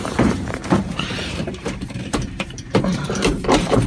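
Scattered knocks, clicks and rustling as someone climbs into the cab of a 1965 Ford F-250 and settles at the dash. The engine is not yet running.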